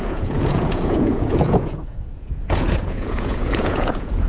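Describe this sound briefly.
Mountain bike riding down a rough dirt trail: a steady rattle and clatter of chain, suspension and tyres over a low rumble.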